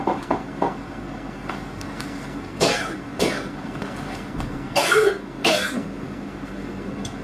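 A person coughing: two double coughs, the first about two and a half seconds in and the second about two seconds later.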